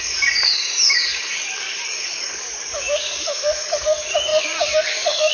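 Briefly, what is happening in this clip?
Several birds calling and singing.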